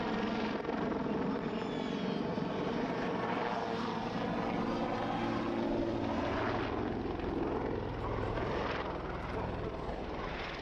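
Westland Lynx twin-turboshaft helicopter flying overhead, with a steady rotor beat and engine whine, growing slightly fainter near the end.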